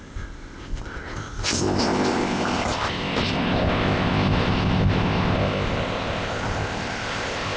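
A few soft footsteps, then a sliding glass door opened with a sharp clack about a second in. Ocean surf and wind on the microphone follow as a steady rushing noise.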